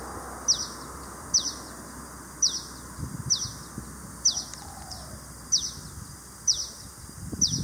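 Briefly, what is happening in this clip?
Common tailorbird calling.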